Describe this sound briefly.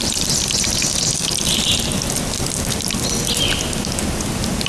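Bacon grease sizzling in a frying pan on a camp stove as catfish fillets finish frying.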